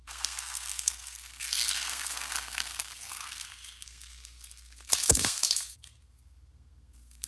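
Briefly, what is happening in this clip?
Slime being squeezed and pressed by fingers.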